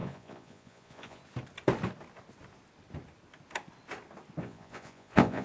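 Horse's hoofbeats at a trot on a sand arena surface: a series of dull thuds about two a second, uneven in loudness, the loudest coming near the end.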